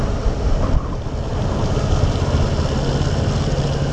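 Motorcycle on the move: the engine hums steadily under loud wind noise on the microphone.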